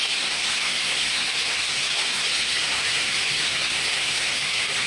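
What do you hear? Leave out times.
Heavy rain mixed with hail pelting a concrete courtyard floor: a steady, dense hiss full of small ticks from the stones striking.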